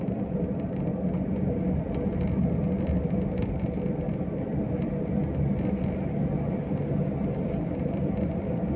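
A car driving, heard from inside its cabin: a steady low rumble with no change in level.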